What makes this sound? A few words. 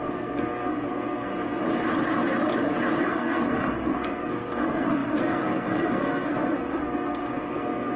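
metal lathe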